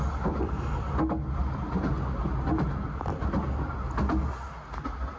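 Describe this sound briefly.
A 15-inch gauge miniature railway carriage running along the track, heard from inside its rear compartment: a steady low rumble with frequent sharp clicks and knocks from the wheels on the rails.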